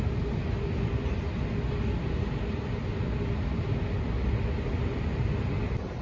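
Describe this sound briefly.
Steady rumble of a train running, heard from inside the passenger carriage.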